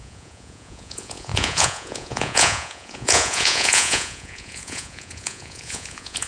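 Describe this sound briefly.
Hands squeezing and kneading a large lump of slime studded with foam beads and glitter: irregular sticky pops and crackles as it is squished and folded, with a couple of short lulls.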